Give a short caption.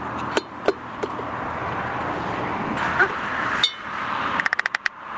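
Metal clinks and taps from a Ford 3000 tractor's steel oil filter canister as a new filter element and its metal end plate are worked into it.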